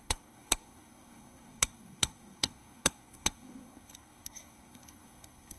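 Hammer blows on a chisel digging the test hole in compacted ground: about seven sharp strikes at roughly two to three a second, then fainter taps for the last two seconds.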